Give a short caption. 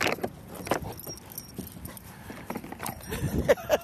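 A pit bull biting and chewing a plastic bottle.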